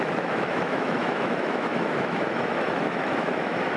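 Steady drone of a single-engine light airplane's piston engine and propeller, with rushing wind, heard inside the cockpit in level flight.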